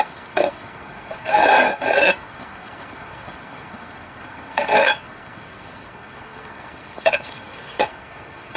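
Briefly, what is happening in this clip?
Steel knife and fork cutting a pot roast in a cast iron pan.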